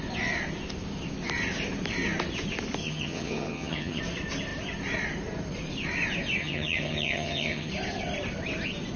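Outdoor ambience of birds calling, with short scattered calls and a quick run of calls about six seconds in, over a steady high insect hum.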